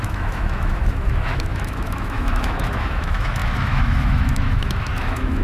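Dark ambient soundscape: a steady low rumble with scattered faint clicks and knocks, and a faint low hum that grows a little near the end.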